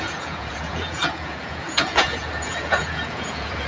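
Passenger train coaches rolling slowly past, their wheels clacking over rail joints about once a second over a steady low hum.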